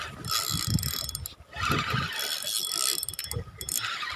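Spinning fishing reel cranked in quick, uneven turns, its gears whirring and clicking as a hooked fish is reeled in after a strike.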